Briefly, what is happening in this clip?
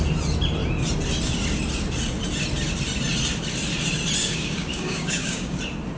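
A flock of parrots squawking and screeching, many shrill calls overlapping into a dense chatter, over low background noise.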